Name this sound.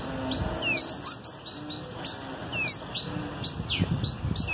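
bird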